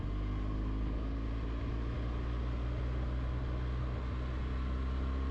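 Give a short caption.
BMW R1200GS boxer-twin motorcycle engine under way, its pitch rising and falling as the throttle is rolled on and off and gears are changed.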